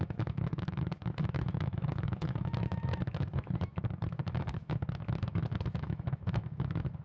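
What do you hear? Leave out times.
Aerial fireworks shells bursting in a rapid, nonstop barrage. The bangs follow so closely that they run together into a continuous low rumble, with sharp cracks on top.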